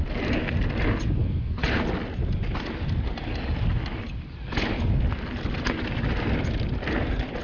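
2020 Vitus Sommet CRS mountain bike descending fast over a loose gravel trail: heavy wind rumble on the chest-mounted GoPro's microphone, tyres crunching and hissing on loose dirt, and sharp knocks as the bike hits bumps. It fades near the end.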